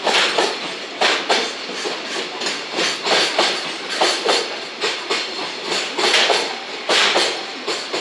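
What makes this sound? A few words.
freight train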